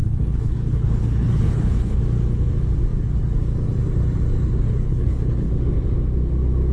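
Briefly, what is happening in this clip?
A vehicle running at a steady cruising speed, heard mostly as a heavy, even low rumble of wind on the microphone, with a faint engine whine that wavers a little in pitch.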